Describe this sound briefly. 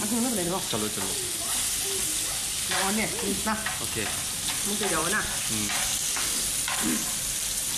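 Meat frying in a pan on a tabletop gas burner, sizzling steadily while it is stirred and turned with metal tongs.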